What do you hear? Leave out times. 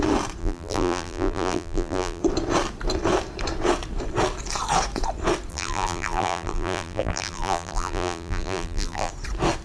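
Close-up crunching and chewing of green powder-coated ice cubes: dense, sharp crackly crunches as the ice breaks between the teeth, with runs of steady rhythmic chewing.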